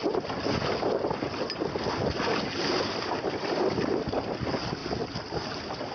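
Water splashing and rushing along the hull of a boat under way, with wind buffeting the microphone; a steady high hiss runs over it.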